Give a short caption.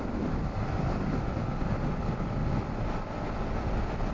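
Motorcycle engine running steadily while riding, with road and wind noise.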